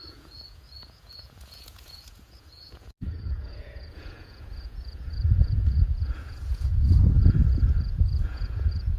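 Cricket chirping steadily, about three chirps a second, over a low rumbling noise that grows louder about five seconds in.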